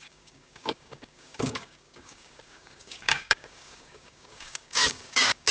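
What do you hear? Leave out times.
Cordless drill-driver running in short, rapid bursts as it drives screws into a homemade belt sander's frame, with clicks and knocks of handling before and after.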